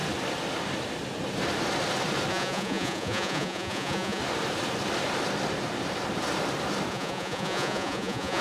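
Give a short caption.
Tropical-storm wind gusts and wind-driven rain blowing across the microphone in a steady, loud rush.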